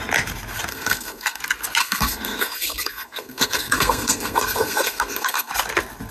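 Stack of playing-card-sized rune cards being handled and slid back into a thick cardboard tuck box: faint scraping of card edges against the cardboard, with scattered small ticks and taps.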